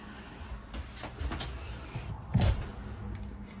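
Mirrored medicine cabinet door being opened: a few light clicks, then one sharp clack about two and a half seconds in.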